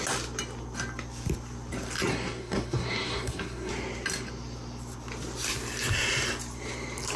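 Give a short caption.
Baseball trading cards being handled at a table: scattered light clicks, taps and rustles.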